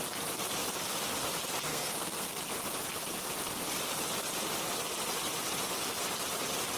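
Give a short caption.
Heavy rain falling steadily: an even, unbroken hiss of countless drops.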